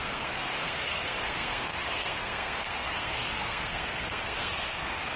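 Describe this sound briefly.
Outdoor ambience in grass and woods.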